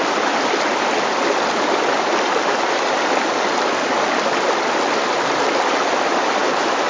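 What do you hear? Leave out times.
Shallow rocky stream running over stones, a steady rush of water through small riffles.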